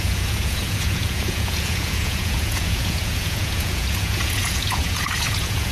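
Steady trickle of water running in a flooded rice paddy, with a couple of small splashes or clicks late on as hands work in the water.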